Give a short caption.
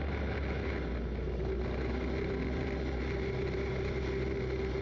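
Dirt-track race car's engine running steadily at low revs, heard loud from inside the cockpit, with no revving.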